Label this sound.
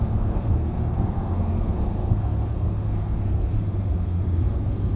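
car interior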